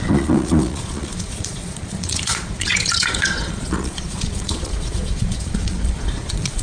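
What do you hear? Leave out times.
Soft, wet squishing of a bar of soap rubbed up and down on a wet bare foot.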